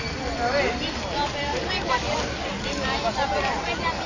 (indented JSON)
{
  "title": "Rincon de los Ninos, Montevideo, Uruguay - las campanas del tren",
  "date": "2011-03-19 17:50:00",
  "description": "the childrens train is aproaching and all the children ring their bell",
  "latitude": "-34.91",
  "longitude": "-56.16",
  "altitude": "19",
  "timezone": "America/Montevideo"
}